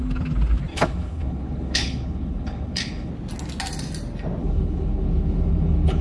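Hard plastic case of a 20 V cordless-tool battery pack being unscrewed and pulled apart by hand. It gives sharp clicks about a half, one and a half and two and a half seconds in, a brief scraping rattle as the shell comes off, and one more click near the end.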